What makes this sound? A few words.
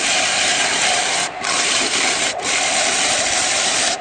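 wood lathe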